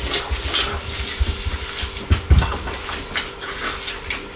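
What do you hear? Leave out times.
Close-miked chewing and mouth sounds of people eating fried pork ribs and rice with their hands: many short wet smacks and clicks.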